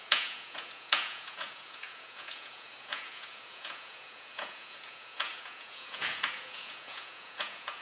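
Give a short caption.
A Phillips screwdriver driving screws by hand into a kayak bow mount: irregular sharp clicks and taps of metal on the screw heads and hardware.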